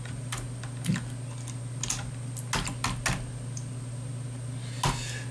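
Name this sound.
computer keyboard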